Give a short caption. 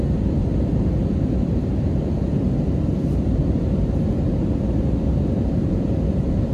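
Steady jet engine and airflow noise inside an airliner's passenger cabin, a dense low noise with a faint steady tone running through it.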